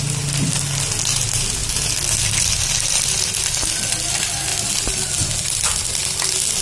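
Honey-glazed chicken pieces sizzling in olive oil on a nonstick grill pan: a steady crackle of spitting fat, with a low steady hum underneath.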